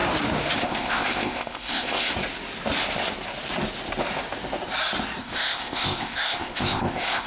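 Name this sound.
cockatoo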